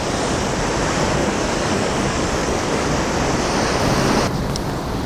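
Steady rushing of the Passaic River's water at the Great Falls, with wind on the microphone. The sound turns duller about four seconds in.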